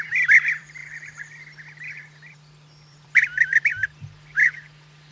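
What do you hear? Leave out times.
European bee-eaters calling, short rolling notes repeated in quick succession.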